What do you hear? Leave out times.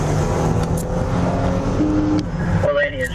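Steady road and engine noise of a patrol car driving on the freeway, heard from inside the car.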